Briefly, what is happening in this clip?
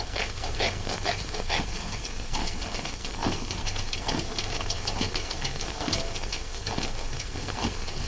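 A long run of quick, sharp taps or clicks.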